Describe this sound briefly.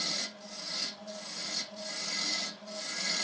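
Wood lathe spinning a laminated wood blank while a hand-held turning tool cuts into it: a steady hum under rough scraping of the tool on the wood.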